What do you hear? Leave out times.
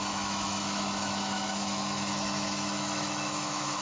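Adept CIM Centre benchtop CNC milling machine cutting a block of blue foam: the spindle runs with a steady whine.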